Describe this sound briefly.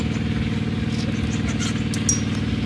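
An engine idling at a steady, unchanging speed, with a few faint crackles of banana leaves being folded.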